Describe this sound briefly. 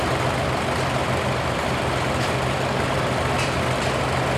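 Vintage Oliver and Farmall farm tractor engines idling, a steady low hum that holds one speed without revving.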